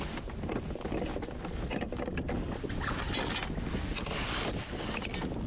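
Wind buffeting the microphone in a steady low rumble, with scattered clicks and knocks as a fish gripper and tackle are handled on a kayak.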